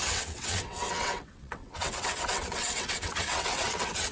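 Paintbrush scrubbing watery filler into the joints of a polystyrene model wall: faint, rapid rubbing brush strokes, pausing briefly about one and a half seconds in.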